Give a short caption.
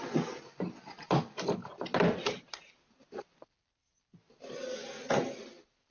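Handling noise from equipment being adjusted close to the microphone: rustling.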